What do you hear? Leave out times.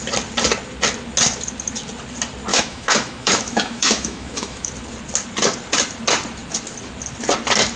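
Tarot cards being shuffled by hand.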